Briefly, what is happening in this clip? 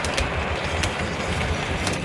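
H0 scale model trains running on the layout: wheels clicking irregularly over rail joints and turnouts.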